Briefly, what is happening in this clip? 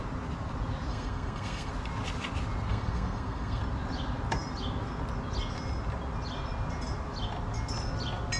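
Small metallic clinks and pings, scattered irregularly, as wrenches and steel hydraulic fittings knock together while a hydraulic hose fitting is threaded onto the return filter housing by hand.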